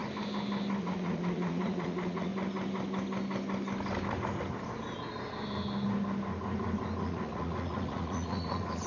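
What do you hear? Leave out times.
Narrowboat's air-cooled Lister diesel engine running at low revs as the boat moves under way, an even beat of firing strokes with a low hum that swells and eases several times.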